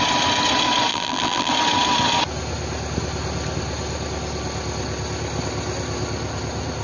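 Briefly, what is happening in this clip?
T-40 tractor's air-cooled diesel engine running.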